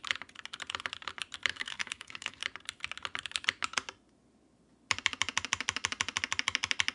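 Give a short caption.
Fast, continuous typing on a Noxary 378 mechanical keyboard with lubed Cherry Top JWK Soho switches on Gateron Yellow springs, mounted on a 5mm polycarbonate plate and capped with GMK keycaps: a dense clatter of keystrokes.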